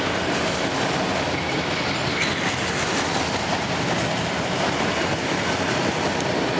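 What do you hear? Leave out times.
A freight train's autorack and tank cars rolling past at speed, a steady rumble and clatter of steel wheels on the rails.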